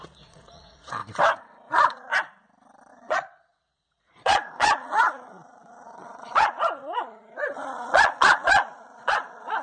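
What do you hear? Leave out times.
Small black-and-tan dog growling in rough, wavering runs while gnawing ice in a plastic dish, with many sharp clicks of teeth on ice and plastic.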